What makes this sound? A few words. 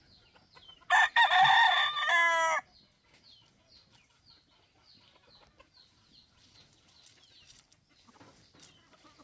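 rooster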